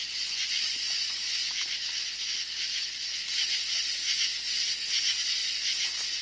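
A steady, high, finely pulsing chorus of night insects, with a few faint short yelps from hound puppies worrying a raccoon.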